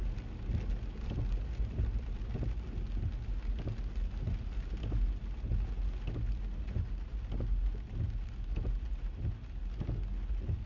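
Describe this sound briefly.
Heavy rain pattering on a car's roof and windscreen, heard from inside the cabin over a constant low rumble from the car.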